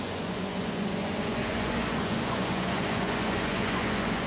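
Steady rushing noise, with a low rumble of wind on the microphone growing from about one and a half seconds in. Under it runs the faint steady hum of the Hubsan H501M quadcopter's propellers as it hovers overhead.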